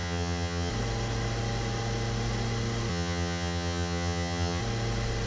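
Steady low electrical hum with a constant hiss underneath: the background noise of the recording microphone's line.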